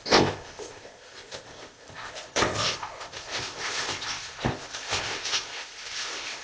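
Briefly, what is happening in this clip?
A cardboard box being opened.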